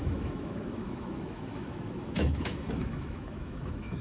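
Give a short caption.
Inside a Kawasaki R160B subway car: a steady low rumble.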